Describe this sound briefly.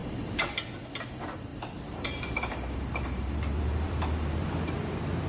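Ratchet wrench and hand tools clicking and clinking against steel as the bolts of the lower control arm are loosened: irregular sharp metallic clicks, some in quick runs, over a steady workshop hum.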